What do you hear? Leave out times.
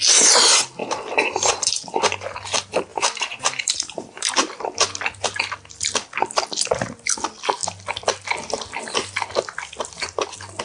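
Close-up eating sounds of a person biting and chewing boiled beef oxtail meat off the bone: a steady run of small chewing clicks.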